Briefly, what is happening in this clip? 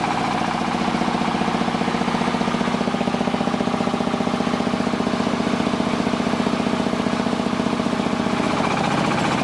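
Auto rice milling machine running steadily under load, its motor and milling drum humming with a fast, even rattle as milled grain pours from the chute.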